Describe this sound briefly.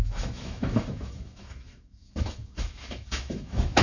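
Irregular knocks and thuds on the bare metal body and floor of a van's empty cargo box as a person climbs in and handles the panels.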